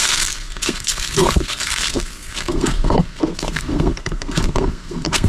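Footsteps crunching and rustling over dry leaves and twigs on dirt ground, in an uneven string of crisp crackles.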